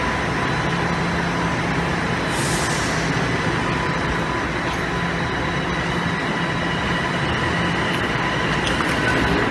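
Steady machinery hum in a subway station concourse, with a few faint steady tones under the noise and a brief hiss about two seconds in. Near the end the hum falls away and wind starts buffeting the microphone.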